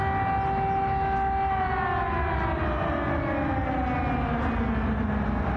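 Civil defence air-raid siren sounded as a test of the public warning system: a steady wail that, about one and a half seconds in, starts to wind slowly down in pitch.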